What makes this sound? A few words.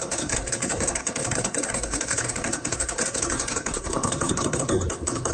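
whisk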